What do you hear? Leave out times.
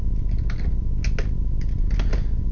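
Computer keyboard being typed on: scattered keystrokes, some in quick little runs with pauses between, as a short terminal command is entered. A steady low hum runs underneath.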